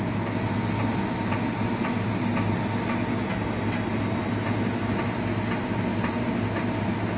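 Steady electric fan hum with faint, regular ticks about twice a second.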